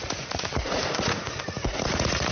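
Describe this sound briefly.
Consumer firework cakes firing in a continuous barrage.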